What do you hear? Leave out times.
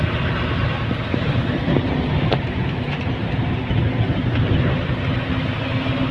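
Truck engine running and road noise heard from inside the cab as the truck moves slowly along a mountain road.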